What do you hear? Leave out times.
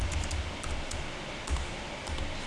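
Typing on a computer keyboard: irregular keystrokes entering code, over a low hum.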